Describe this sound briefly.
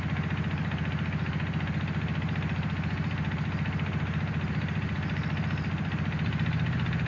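A river car ferry's engine running steadily with a low hum.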